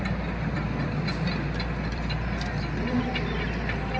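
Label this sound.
ambient noise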